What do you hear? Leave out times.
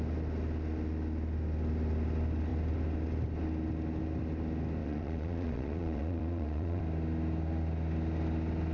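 Single-engine piston aircraft engine and propeller running steadily, heard from inside the cockpit; most likely the Piper Cherokee 180's four-cylinder engine.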